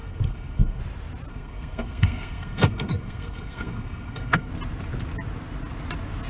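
A handful of light, scattered clicks and knocks of toggle switches and their wiring being handled and pressed into a switch panel under a car's dashboard.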